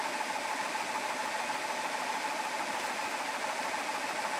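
GX CS4 portable high-pressure PCP air compressor running steadily with a constant whine, near the top of a fill at about 245 bar.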